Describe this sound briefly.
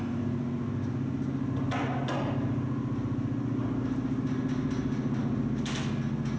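Vintage Otis freight traction elevator running: a steady, loud mechanical hum with a few sharp clicks.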